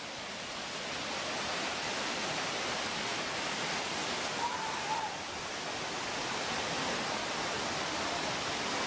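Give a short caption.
Waterfall.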